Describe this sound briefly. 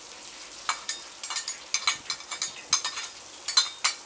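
Vegetables sizzling as they go into the hot oil of a hand-hammered wok.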